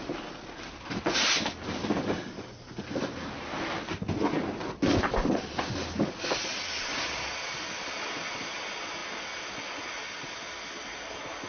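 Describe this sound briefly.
Vinyl of a deflated PVC inflatable boat crinkling and rustling in irregular bursts as it is pressed and folded by hand.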